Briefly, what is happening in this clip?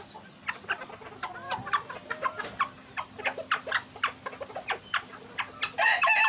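Sebright bantam chickens pecking at cut greens on concrete: a scatter of quick sharp taps with a few soft clucks.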